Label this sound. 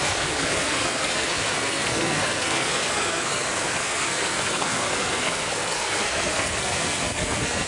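rain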